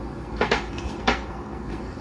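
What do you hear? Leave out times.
Chopsticks and ceramic bowls clicking during a meal.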